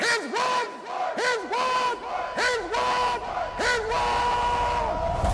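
A group of voices chanting in unison, short shouted phrases in a steady rhythm, the last syllable held longer, with a deep boom swelling near the end.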